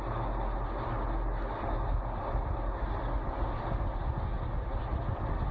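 Heavy dump truck's diesel engine running steadily, with a deep low rumble, as the truck pulls at a tree stump.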